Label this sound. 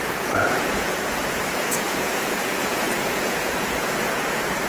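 ambience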